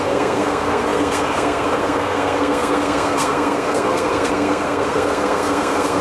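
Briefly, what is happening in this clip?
Inside a city bus under way: a steady hum from the drive and road noise through the cabin, with occasional light clicks and rattles.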